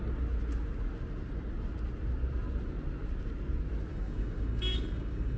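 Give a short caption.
Steady low rumble of road traffic from cars passing on a city street.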